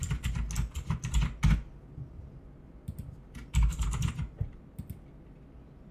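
Typing on a computer keyboard in two quick runs of keystrokes, the first ending with one louder key press, then a few last keystrokes near the end.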